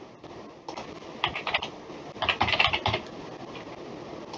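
Typing on a computer keyboard: a short run of keystrokes, then a longer, faster run, with a couple of light clicks near the end.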